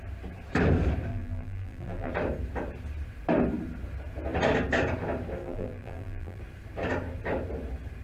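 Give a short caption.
Clunks and clicks of hands and tools working on the underside of a car's dashboard.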